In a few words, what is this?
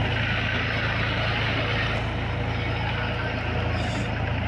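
vehicle engine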